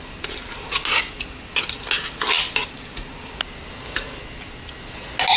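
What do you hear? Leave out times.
A spoon scraping and clinking against the inside of a tin can as whole berry cranberry sauce is scooped out, in scattered short scrapes and taps.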